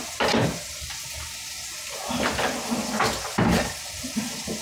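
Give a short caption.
Kitchen faucet running steadily into a stainless steel sink while dishes are washed by hand, with several sharp clinks and knocks of dishes against the sink.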